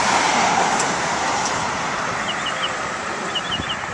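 Fire engine driving past, its engine and tyre noise loudest in the first second, dropping slightly in pitch and fading as it pulls away; no siren. A small bird chirps in short quick runs from about halfway through.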